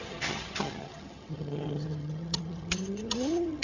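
A drawn-out hum from a man's voice, low and slowly rising, then swelling up and falling away near the end, with several sharp clicks in the second half.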